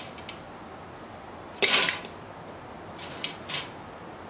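Handling noise from metal parts of a Jumbo Joe kettle grill being fitted together: one sharp clatter about two seconds in, then a couple of light clicks about a second later.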